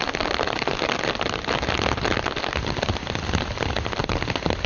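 Steady rain pattering on a clear plastic umbrella held overhead: a dense stream of close drop ticks.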